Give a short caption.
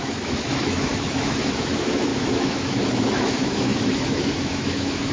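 Self-serve car wash high-pressure wand spraying water onto a car: a steady hiss of spray, with a steady low hum underneath.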